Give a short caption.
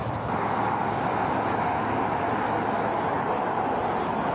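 Steady road traffic noise.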